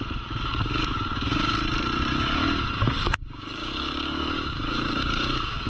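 Off-road dirt bike engine running under throttle as the bike is ridden, heard close from a rider-mounted camera. A sharp click and a brief dip in the sound come a little past halfway, and clattering comes near the end.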